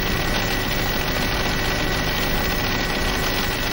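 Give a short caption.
Steady electrical hum and hiss with a thin high whine held on one pitch, and no other sound.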